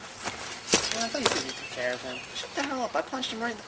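A male voice talking without clear words, broken into short phrases. It is preceded by a few sharp knocks in the first second and a half.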